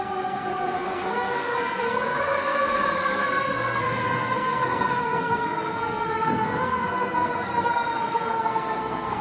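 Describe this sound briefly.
Fire engine's mechanical siren winding down, its pitch falling slowly.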